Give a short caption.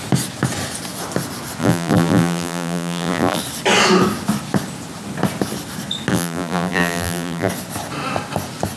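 Chalk on a blackboard as equations are written: irregular sharp taps and short scratchy strokes.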